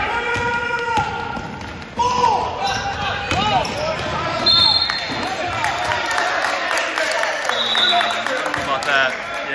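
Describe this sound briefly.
A basketball bouncing on a hardwood gym floor during play, with indistinct shouting from players and spectators echoing around the large gym.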